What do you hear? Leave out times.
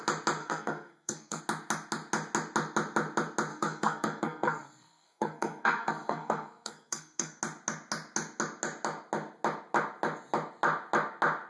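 Mallet tapping quarter-inch plastic mollies into holes drilled in a tiled wall.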